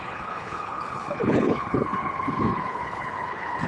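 A siren wailing: one tone slowly rising and then falling in pitch. Brief low rumbles of noise sit under it, the loudest about one and a half seconds in.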